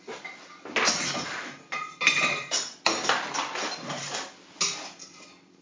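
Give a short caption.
Metal hand tools clinking and clattering against each other on a workbench as they are rummaged through and picked up.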